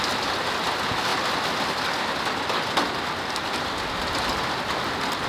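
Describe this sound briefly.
Steady rain falling and splashing on wet paving, with a few sharper single drop hits here and there.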